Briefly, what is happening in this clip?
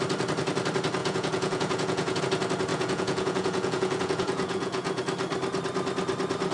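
CNY E900 computerized embroidery machine stitching a design: rapid, steady needle clatter over a motor hum.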